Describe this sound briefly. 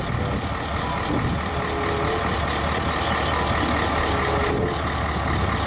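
Heavy tipper dump truck's diesel engine running steadily, with a faint whine held above it.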